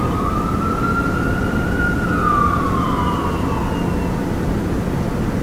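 An emergency vehicle siren sounding one slow wail that rises and then falls away over a steady low city rumble.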